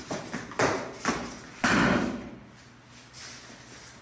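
Quick scuffs and light thumps of bodies grappling and striking on a padded martial-arts mat, ending in one loud thud about two seconds in as a man is hip-thrown down onto the mat.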